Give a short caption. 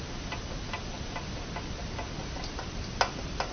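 Small, scattered clicks and ticks of a screwdriver working screws in a 3D printer's metal frame and side panels.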